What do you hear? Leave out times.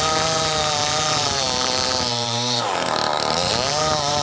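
Stihl 070 two-stroke chainsaw at high revs cutting into a mango tree's trunk. Its engine note sags under load and picks back up several times.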